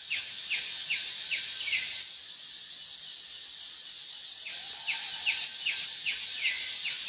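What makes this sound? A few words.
bird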